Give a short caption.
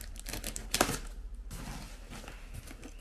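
Scissors snipping through packing tape on a cardboard box, with tape tearing and cardboard crackling in irregular sharp snips.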